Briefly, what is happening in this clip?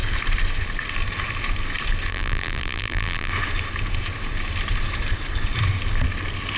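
Mountain bike rolling over a dirt woodland trail, heard from a camera mounted on the bike: a steady low rumble of the tyres and frame vibration with wind on the microphone and scattered small knocks.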